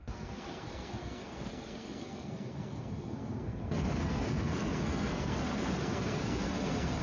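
A steady rushing hiss, which changes suddenly about four seconds in to louder surf breaking and washing up onto a beach of rounded cobblestones.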